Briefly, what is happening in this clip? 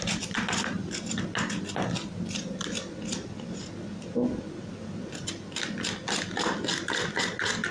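Black summer truffles being shaved on a small hand-held mandolin.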